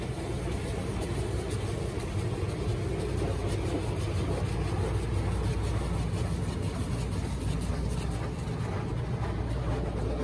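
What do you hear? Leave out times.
Automatic tunnel car wash heard from inside the car: a steady low rumble of the machinery.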